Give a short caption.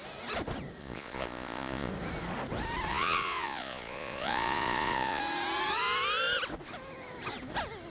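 FPV racing quadcopter's brushless motors and propellers whining.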